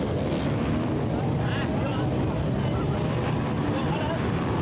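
Steady engine drone with voices talking.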